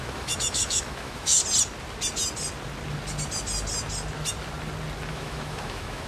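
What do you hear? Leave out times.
Steady light rain in a backyard.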